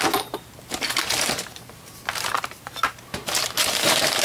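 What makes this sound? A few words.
plastic bag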